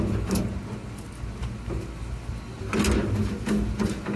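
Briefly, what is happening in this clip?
Metal clanks and scrapes as a rusted, perforated steel charcoal pan is worked loose and lifted out of a charcoal grill.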